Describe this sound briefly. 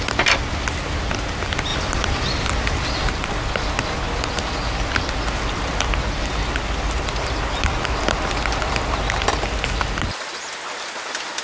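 Tongs and a ladle clicking and knocking against a frying pan and small bowls as noodles are served out, a scatter of short sharp clinks over a steady outdoor background hiss.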